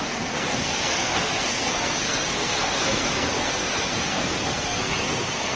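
Heavy rain falling on a city street: a steady, even rush of noise.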